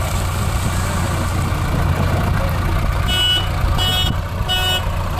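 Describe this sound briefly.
JCB 3DX backhoe loader's diesel engine running hard under load.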